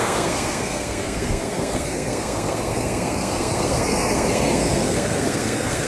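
Surf washing onto a sandy beach: a steady rushing noise that slowly swells and eases.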